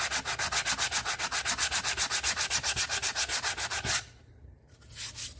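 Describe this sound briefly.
Hand block-sanding of an aluminum car seat molding: sandpaper on a block rubbed over the metal in quick back-and-forth strokes.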